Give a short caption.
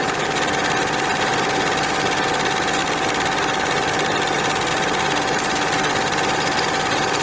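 A steady mechanical whirr: a constant hum with a hiss over it, unchanging in level.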